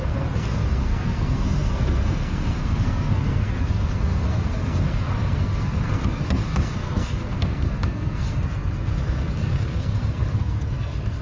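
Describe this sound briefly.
Roadside street ambience.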